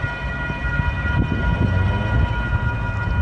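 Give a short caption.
Distant locomotive horn held as one long, steady chord while the train approaches.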